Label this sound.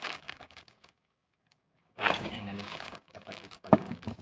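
plastic wrapper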